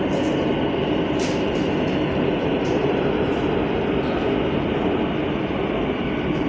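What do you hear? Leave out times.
Madrid Metro Line 12 train running through the tunnel, heard from inside the car: a steady rumble and hum with scattered light clicks. It gradually gets quieter as the train pulls into the station.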